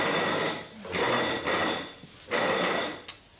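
A loud offstage racket in three bursts of under a second each, with a steady metallic ringing running through the noise.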